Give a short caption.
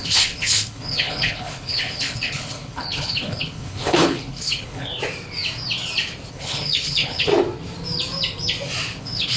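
Clothes being scrubbed by hand in a washtub: bouts of quick, rhythmic rubbing strokes of wet fabric.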